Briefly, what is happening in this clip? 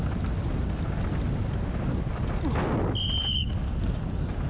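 Wind rushing over the microphone of a camera carried on a downhill mountain-bike run, a loud, steady noise.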